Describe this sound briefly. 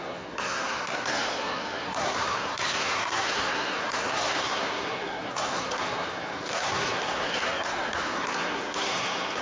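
Speedball rally.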